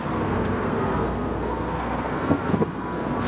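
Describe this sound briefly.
Road and wind noise inside a moving car: a steady rumble and rush, with wind buffeting the microphone and a few light knocks.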